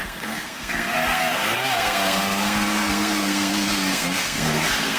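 Single-cylinder two-stroke engine of a 250cc TRS trials motorcycle revving. Its pitch climbs about two seconds in and holds high for about two seconds, then it drops and is blipped twice near the end.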